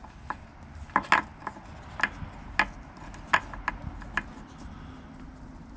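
Sharp clicks and taps of pliers and a plastic starter-cord handle against a wooden board as the broken pull cord is worked out of the handle: about a dozen irregular clicks, dying away about four seconds in.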